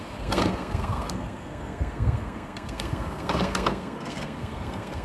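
Two brief rustling noises, about half a second in and again about three and a half seconds in, over a low rumbling background.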